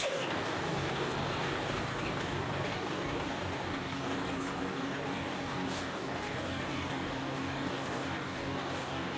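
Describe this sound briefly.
Rear-loader garbage truck's diesel engine idling steadily.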